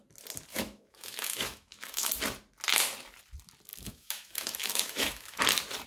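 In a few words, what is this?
slime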